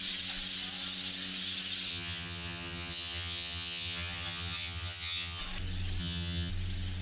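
Food sizzling on a hot flat-top griddle, loud in two stretches, with a metal spatula clinking and scraping on the steel about four and a half seconds in. A steady low hum runs underneath.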